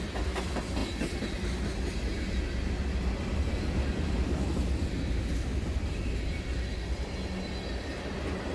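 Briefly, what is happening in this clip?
Loaded and empty freight cars of a Canadian Pacific train (tank cars, covered hoppers, an autorack) rolling past on the adjacent track: a steady, loud rumble of steel wheels with clicking over the rail joints.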